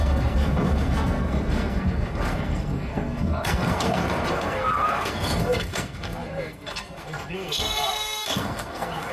budapest, inside a city tram
inside a city tram, constantly run with some stops and background conversations
international city scapes and social ambiences
Magyarország, European Union